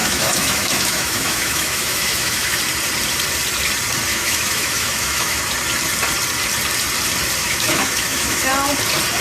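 Kitchen faucet running steadily into a stainless steel sink while hands are washed under the stream.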